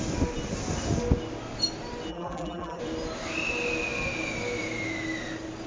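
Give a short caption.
JR West 223 series 2000-subseries electric train braking to a stop at a platform. Its rolling noise fades.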